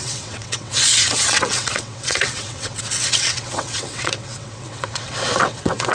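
Pages of a hardcover picture book being turned by hand and brushed flat: soft paper rustles and light taps, a cluster around one and a half to two and a half seconds in and another about five and a half seconds in, over a faint steady low hum.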